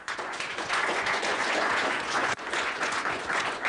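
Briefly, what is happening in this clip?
Audience applauding.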